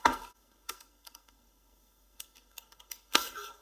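A paper fast-food cup set down on a table with a thump, followed by a few faint clicks and a short rustle near the end.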